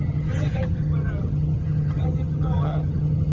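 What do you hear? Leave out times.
A motor running steadily with a low, even hum, with faint voices in the background.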